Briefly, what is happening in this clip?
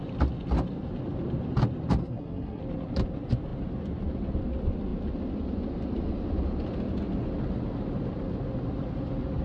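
Automatic tunnel car wash heard from inside the car: a steady rush of water and soap spray on the body.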